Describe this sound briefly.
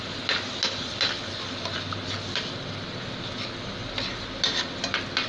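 Steel spatula stirring masala and water in a non-stick frying pan.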